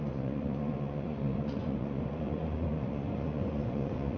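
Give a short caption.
Steady hum with a faint held tone inside the cabin of an N700-series Shinkansen standing at the platform.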